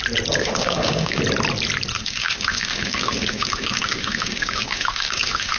Largentière, France - Small stream
In an underground silver mine, a small stream in a sloping tunel.